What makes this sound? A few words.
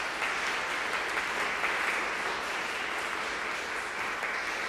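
applause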